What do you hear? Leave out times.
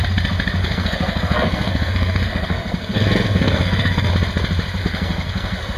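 Small Honda ATV engine running.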